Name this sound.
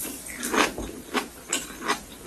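chewing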